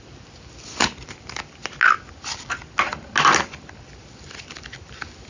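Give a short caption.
Small hard-plastic slime containers being handled and opened by hand.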